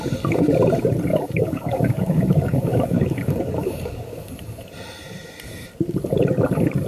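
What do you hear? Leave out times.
Scuba diver breathing through a regulator underwater.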